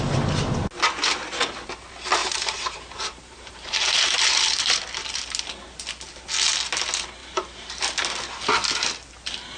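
Small chips of ground HDPE bottle-cap plastic pattering and rattling as they are poured from a plastic tray through a funnel, in several short bursts with crinkly handling of the tray. The longest pour comes about four seconds in.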